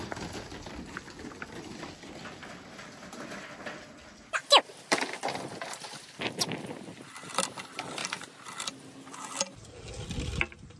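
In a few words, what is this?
marble run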